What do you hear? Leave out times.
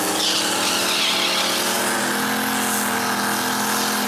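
Nissan 240SX drag car doing a burnout: the engine revs up and is held at high, steady revs while the rear tyres spin on the pavement.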